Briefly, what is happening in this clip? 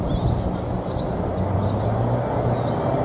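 Outdoor ambience: a steady low rumble that slowly grows louder.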